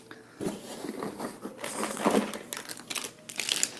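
Crinkling and rustling of plastic soft-bait packets being handled, starting about half a second in, with small clicks and bumps among it.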